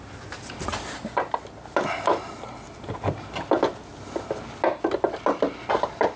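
Irregular light knocks and clunks as a BMW X3 E83 drive shaft, its flange bolts removed, is gripped and wiggled by hand to work it free.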